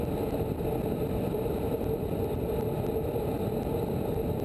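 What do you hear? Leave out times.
Steady rushing of wind and tyre noise from a road bicycle at speed, picked up by a handlebar-mounted camera, with a few scattered ticks from bumps in the road.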